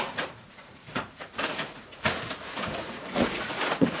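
Handling noises from a room being searched: a scattered run of knocks, clicks and rustles, with the sharpest knock about three and a half seconds in.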